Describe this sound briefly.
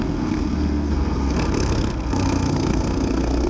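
Briggs & Stratton LO206 single-cylinder four-stroke kart engine running under race load, heard onboard.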